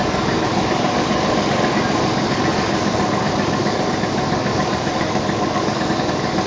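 Vehicle engine idling steadily while stopped at a red light.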